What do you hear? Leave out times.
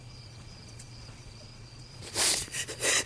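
A woman crying.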